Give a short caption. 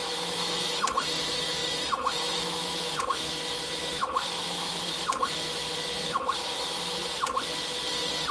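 Stepper-motor-driven gantry of a DIY CO2 laser cutter running its laser head back and forth at high feed rate.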